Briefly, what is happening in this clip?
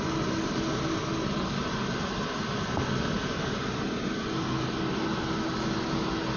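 Cooling fans of a Cisco Catalyst 4506 chassis switch (fan tray and 2800ACV power supplies) running: a steady rushing noise with a low steady tone.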